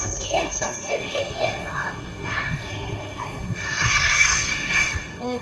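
Young children's high-pitched voices, calling out and shouting without clear words, with one long, loud call about three and a half seconds in.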